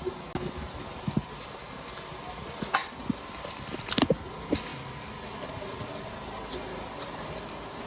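Someone eating a spoonful of rice and cabbage stew: soft chewing with a few short, sharp clinks of cutlery, over a steady background hum.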